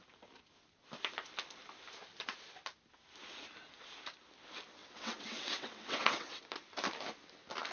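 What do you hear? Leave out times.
Irregular crinkling and rustling with scattered small clicks and taps: a plastic water bottle being handled and clothing rustling as a man moves about.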